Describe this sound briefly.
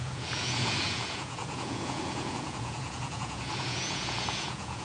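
Tombow Irojiten coloured pencil shading on a colouring-book page.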